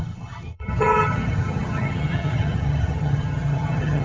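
A vehicle horn gives one short beep about a second in, right after a brief drop-out in the sound, over steady background crowd noise.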